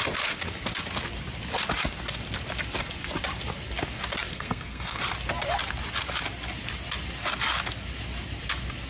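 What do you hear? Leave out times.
Nerf foam-dart blasters firing.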